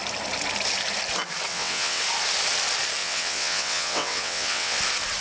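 Tomato paste sizzling in hot oil in an aluminium kadai as it is stirred in with a spatula: a steady frying hiss.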